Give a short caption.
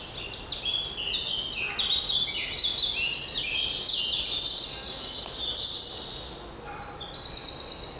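Great spotted woodpecker nestlings calling from the nest: loud, high-pitched chattering of rapid repeated notes in two long spells, from chicks close to fledging. Between the spells a lower, wavering call sounds in the background.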